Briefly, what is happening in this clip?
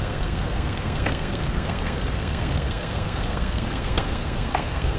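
Steady outdoor hiss and low rumble of a snowstorm, with scattered faint ticks and crackles throughout.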